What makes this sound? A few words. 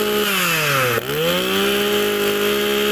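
brush cutter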